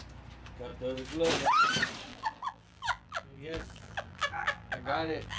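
A woman's loud cry, rising and falling in pitch, as she slips on ice and falls, followed by bursts of laughter that grow more frequent toward the end.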